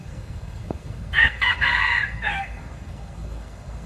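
A red junglefowl cock crowing once: a short, broken crow of about a second and a half, starting about a second in.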